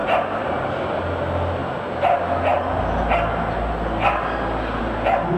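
A small dog barking in short sharp yaps, about six of them at irregular intervals, over the steady din of a large exhibition hall.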